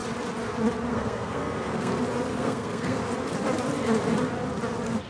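Buzzing hum of a flying insect, wavering slightly in pitch, that stops about five seconds in.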